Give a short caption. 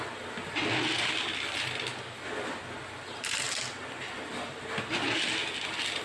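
Dry dog kibble poured into a plastic scoop on a kitchen scale.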